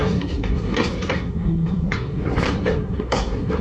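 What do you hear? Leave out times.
A sheet of paper being handled and crinkled, with irregular rustles and small taps.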